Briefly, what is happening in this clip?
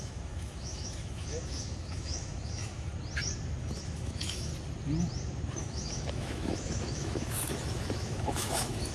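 Outdoor ambience.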